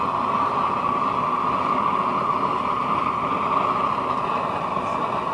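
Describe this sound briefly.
Hose-fed propane torch burning steadily as its flame chars the surface of a timber beam.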